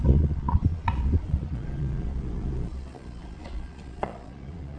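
Solid wooden workpieces being handled on a workbench: a cluster of knocks and rubbing as the pieces are shifted and set down, then a few light clicks. A brief low hum sounds about two seconds in.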